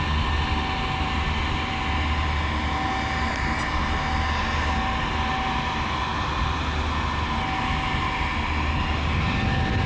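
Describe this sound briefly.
Small electric cooling fans on an RC truck's speed controller and motor running with a steady whine.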